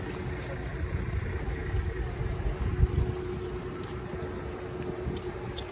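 Wind buffeting the microphone in uneven gusts, strongest about three seconds in, over a steady faint hum.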